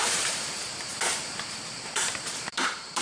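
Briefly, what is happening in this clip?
Irregular sharp knocks, some coming in quick pairs and triples.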